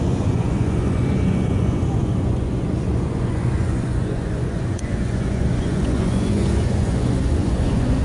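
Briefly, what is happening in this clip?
Road traffic heard from a moving bicycle: a steady rumble of traffic and wind on the microphone.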